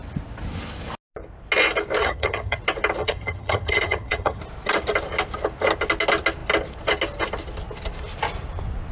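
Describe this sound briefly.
Hand ratchet clicking in quick runs of strokes as a bolt is wound on the car's underside, with short pauses between runs.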